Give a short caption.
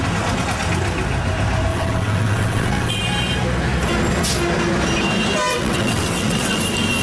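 City bus engine running as it drives through busy street traffic, heard from inside the bus.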